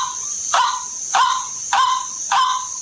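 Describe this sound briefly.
White-breasted waterhen calling.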